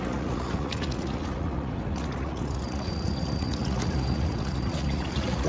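Steady wash of sea water lapping against jetty rocks, with a low rumble underneath.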